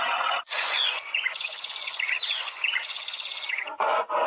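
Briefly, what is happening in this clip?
Birds chirping and twittering loudly and continuously.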